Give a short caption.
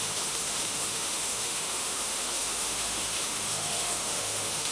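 Steady rainforest rain.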